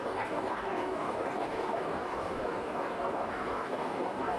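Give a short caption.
Steady rush of running water from a fish tank's filtration system, an even, unbroken wash of sound.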